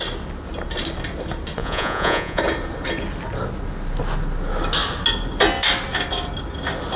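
Irregular metal clinks and light knocks as the cast-iron funnel cover of a ProMetal Atmosfera sauna stove is seated over its stone chamber and nuts are started by hand on its mounting bolts.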